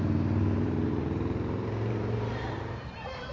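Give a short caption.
Road traffic passing close by, with a car's engine note rising as it goes past.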